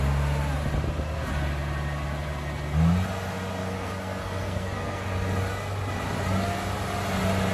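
Tracked rice combine harvester's diesel engine running under load as the machine works through deep mud. About two and a half seconds in, the engine note shifts abruptly with a brief louder surge, then runs on steadily.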